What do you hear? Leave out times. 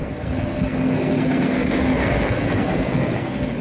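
A vehicle passing by.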